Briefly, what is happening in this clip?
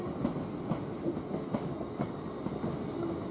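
A ScotRail electric multiple unit rolling slowly through the station throat, its wheels clicking sharply and irregularly over rail joints and points.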